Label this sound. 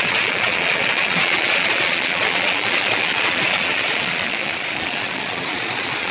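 water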